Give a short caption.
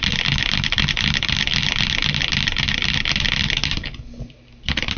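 Fast typing on an MKC75 mechanical keyboard built plateless over a case foam sheet, with Kailh Cream linear switches, WS stabilizers and doubleshot ABS keycaps: dense runs of key strikes in five stretches broken by short pauses.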